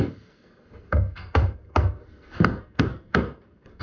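Hammer blows on wood, an uneven run of about eight sharp knocks, driving a steamed yellow cedar wedge down into place between a frame and the hull planking.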